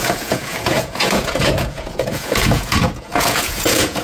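Rigid clear plastic packaging and a cardboard insert being handled: rustling and crinkling with scattered light plastic knocks and clicks, the sharpest a little before the end, as a polymer holster is lifted out of its clamshell tray.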